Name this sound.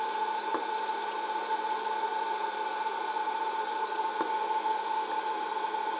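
popcorn popper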